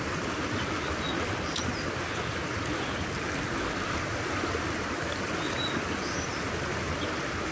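Steady rush of a small creek flowing high and fast after heavy rain, with a single sharp click about one and a half seconds in.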